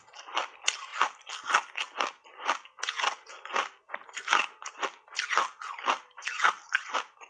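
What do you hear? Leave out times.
Ice coated in thick matcha powder being bitten and chewed close to the microphone.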